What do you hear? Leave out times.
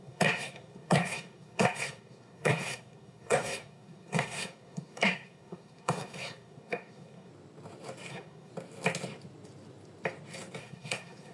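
Small kitchen knife chopping unpeeled garlic cloves on a bamboo cutting board: an uneven run of sharp taps of the blade on the board.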